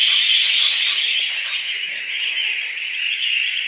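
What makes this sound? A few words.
bird flock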